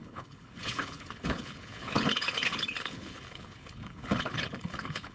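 Full plastic bin bags of rubbish being lifted and dropped into a small pickup's load bed: bag plastic crinkling and the junk inside clinking and knocking, busiest about one and a half to two and a half seconds in, with a few more knocks near the end.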